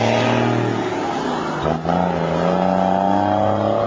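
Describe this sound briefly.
Heavy diesel truck engine with a straight-through open exhaust, pulling away and climbing through the gears.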